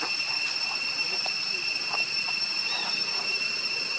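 A chorus of insects drones at several steady high pitches. Short, faint chirps come through it now and then.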